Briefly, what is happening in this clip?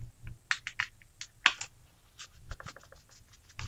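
Plastic spice packet being handled.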